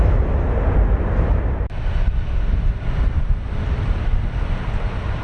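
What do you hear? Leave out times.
Jet airliner engine noise.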